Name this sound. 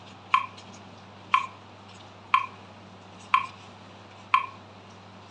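metronome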